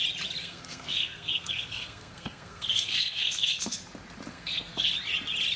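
A flock of small parrots chattering and squawking in dense, overlapping bursts that keep coming.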